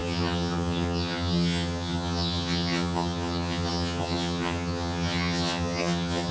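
Sheepadoodle puppies at play: faint high squeaks and whimpers, with scattered small clicks and taps of paws and claws on the floor.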